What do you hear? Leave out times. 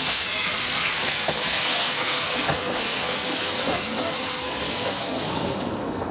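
Narrow-gauge steam locomotive hissing loudly as it vents steam low around its wheels while moving off past.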